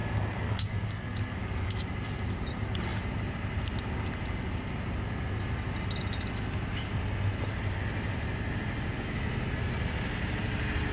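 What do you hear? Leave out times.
Tow truck engine running steadily, with scattered metal clinks and rattles of chains being handled.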